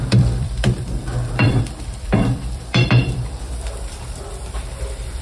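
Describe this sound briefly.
Beef cuts sizzling on a parrilla grill over wood embers, with frequent sharp crackles and pops.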